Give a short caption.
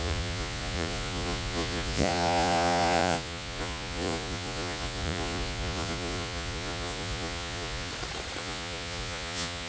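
Steady rain falling on leaves and ground.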